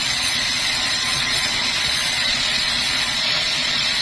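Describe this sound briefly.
Sawmill band saw running and its blade sawing lengthwise through a squared keruing log, over a steady engine hum.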